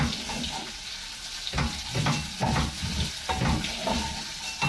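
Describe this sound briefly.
Spaghetti browning in melted margarine in a hot pan: steady sizzling.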